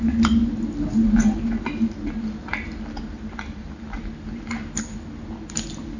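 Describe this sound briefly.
Close-miked chewing of roasted potato cubes dipped in a creamy garlic ranch dip.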